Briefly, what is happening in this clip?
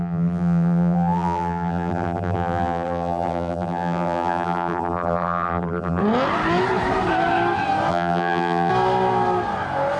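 Drift car's engine revving hard and dropping back again and again as it slides, its pitch climbing and falling repeatedly, with the tyres squealing and skidding on the asphalt.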